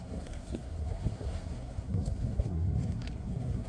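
Footsteps of rubber boots on loose flat stones and rock, a scatter of irregular knocks and scrapes, over a steady low wind rumble on the microphone.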